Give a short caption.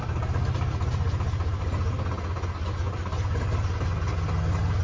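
Farm tractor's diesel engine running steadily at low speed, heard close up from the driver's seat.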